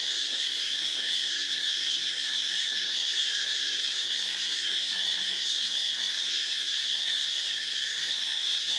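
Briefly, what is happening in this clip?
Steady, high-pitched chorus of insects, an even drone without breaks.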